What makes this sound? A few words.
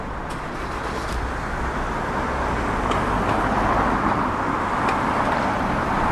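traffic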